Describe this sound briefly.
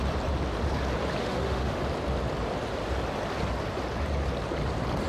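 Rough water and breaking waves washing around a small center-console boat as its hull crashes through the chop and throws spray, with wind rumbling in gusts on the microphone.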